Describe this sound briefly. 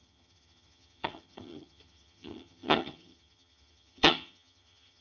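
Tesla B 101 reel-to-reel tape recorder's control keys being worked: two short rustling handling noises.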